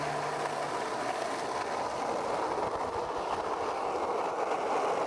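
Skateboard wheels rolling over rough asphalt, a steady loud rolling noise.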